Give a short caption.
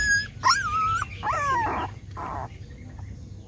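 Young puppies whimpering and yelping in a run of short, high-pitched cries, some falling in pitch.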